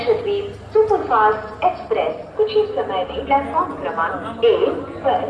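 Railway station public address announcement: a woman's voice reading out a train arrival in a language other than English.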